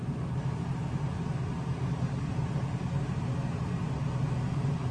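Steady low mechanical hum over an even hiss: room noise, with no other events standing out.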